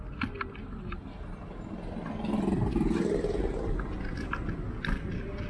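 Ride noise from a Ninebot ES2 electric kick scooter: a steady low rumble of its small wheels on the road, broken by a few sharp rattling clicks. The rumble grows louder for a couple of seconds around the middle.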